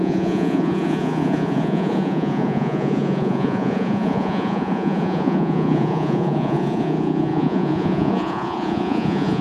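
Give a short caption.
Several strictly stock race cars' engines running at racing speed on a dirt oval. Their overlapping engine notes rise and fall as the cars go through the turns.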